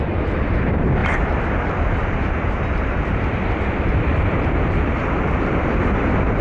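A surf-casting rod swung hard for a long cast, a rising whoosh about a second in, over a steady rush of wind on the microphone and breaking surf.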